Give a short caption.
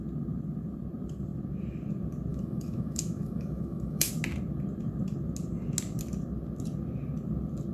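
Small snips prying welded nickel tabs up off 18650 cells and bending them back, giving sharp metallic clicks and ticks at irregular intervals.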